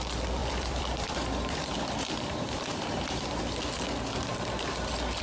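Department-store room tone: a steady low hum with an even background hiss and scattered light clicks and rustles.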